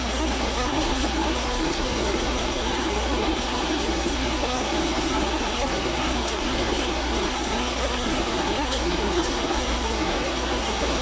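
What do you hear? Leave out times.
Steady drone of a ship's engine-room machinery with a constant hum, overlaid by the fine crackle of electric arc welding on a steel pipe fitting.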